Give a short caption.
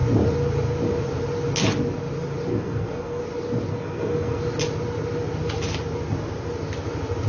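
Stick (arc) welder burning electrodes on steel: crackling, hissing bursts as the arc is struck, first a few brief strikes.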